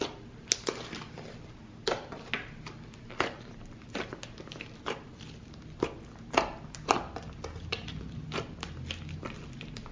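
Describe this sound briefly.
Thick pink slime being stretched, pressed flat under the palms and poked by fingers.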